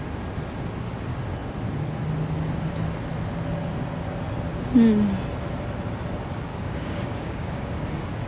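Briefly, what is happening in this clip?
Steady background noise of distant road traffic, with a low hum underneath.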